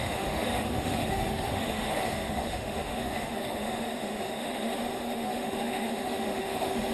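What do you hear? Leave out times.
Skis sliding steadily over groomed snow while towed up a T-bar lift, a continuous scraping hiss, with a faint steady hum through most of it.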